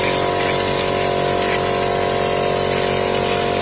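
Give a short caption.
Hopper spray gun blowing travertine texture plaster onto a wall with compressed air: a steady hiss over the hum of the air compressor feeding it, which holds several steady tones.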